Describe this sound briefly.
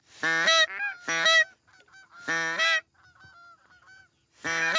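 A flock of Canada geese honking continuously overhead. Several loud, close honks from a hunter's goose call break in at intervals, calling the flock in.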